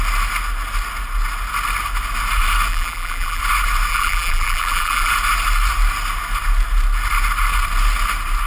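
Mountainboard wheels rolling steadily downhill, a continuous rumble with a hiss over it.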